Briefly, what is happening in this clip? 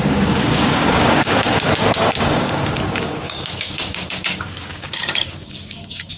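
Light hammer taps and metal clinks on the clutch assembly of a Honda Revo motorcycle engine, struck gently to work a part loose.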